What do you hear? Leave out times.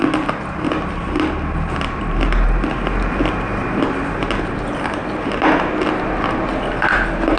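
Close-up crunching and chewing of pieces of a baked clay diya, heard on a clip-on microphone.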